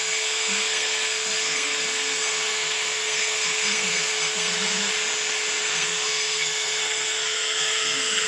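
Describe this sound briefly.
Electric angle grinder running steadily, its disc working against a stainless steel wire.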